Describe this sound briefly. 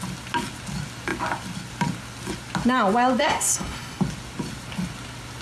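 Cumin seeds and crushed red pepper being stirred in a hot pan as they roast.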